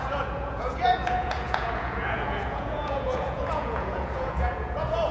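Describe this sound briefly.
Footballers shouting and calling to each other on the pitch, in short bursts, with no crowd, and the sharp thuds of the ball being kicked now and then.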